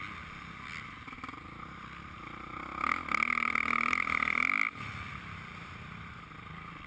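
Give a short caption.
Dirt bike engine heard from the rider's helmet while riding a motocross track.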